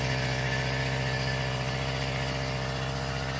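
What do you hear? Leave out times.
Small drone's electric motors and propellers humming steadily, one unchanging pitch with overtones over a high hiss, slowly getting quieter.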